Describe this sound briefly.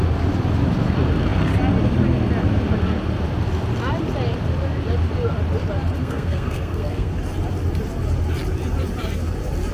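City street ambience: a steady low traffic rumble with scattered murmured voices of passersby.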